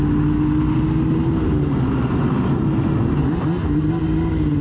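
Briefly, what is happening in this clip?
2002 Arctic Cat ZR 800 Cross Country snowmobile's two-stroke twin running under way, its pitch rising and falling as the throttle is worked.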